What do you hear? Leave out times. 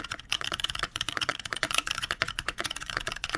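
Continuous fast typing on a Satisfaction75 R2 mechanical keyboard with a full brass plate and lubed Boba U4T tactile switches under GMK keycaps: a dense, even run of keystrokes.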